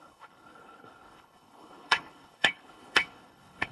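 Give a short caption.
A long-handled digging tool working soil at the bottom of a hole: low scraping and crunching.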